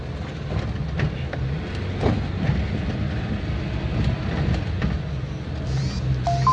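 Car engine and road noise heard from inside the cabin while driving, a steady low hum. Near the end comes a short two-note tone, stepping up in pitch.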